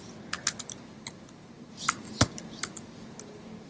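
Computer keyboard keystrokes: a handful of separate clicks at uneven spacing, the loudest about two and a half seconds in.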